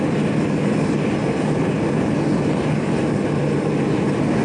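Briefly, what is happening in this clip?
Gas forge burner running with a steady, loud rushing noise while steel parts heat for hardening.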